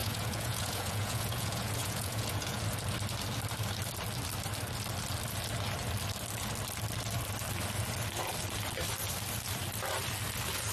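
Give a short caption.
Mung bean glass noodles with egg and vegetables sizzling steadily in a square copper-coloured pan.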